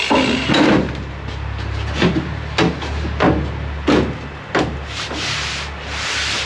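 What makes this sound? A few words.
angle grinder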